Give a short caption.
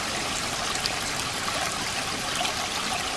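Shallow rocky stream running over stones: a soft, steady trickle and babble of water.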